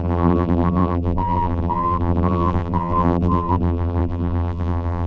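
Paragliding variometer beeping short, even tones near 1 kHz, about two a second, the beeper's signal that the glider is climbing in lift. The beeps stop for a moment around the middle and come back twice near the end. Steady rushing wind on the microphone lies under them.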